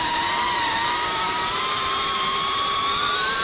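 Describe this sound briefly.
FPV quadcopter's brushless motors and propellers whining in flight.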